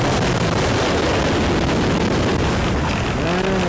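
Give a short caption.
Honda Civic Type R rally car's engine revving hard, its pitch rising and falling again and again with throttle and gear changes, over a constant rush of tyres and gravel on a loose stage.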